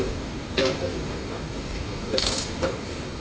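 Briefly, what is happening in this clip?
Ratchet wrench clicking faintly as a nut on the Ferguson TO-20's water pump housing is tightened: scattered single clicks.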